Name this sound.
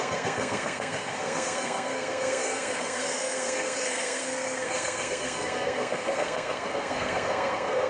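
freight train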